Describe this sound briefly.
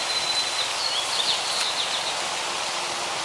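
Outdoor background: a steady, even hiss of open-air ambience.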